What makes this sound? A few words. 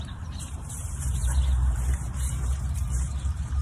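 birds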